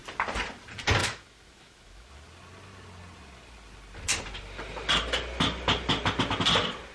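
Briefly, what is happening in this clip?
Footsteps, knocks and a door as someone moves about the house.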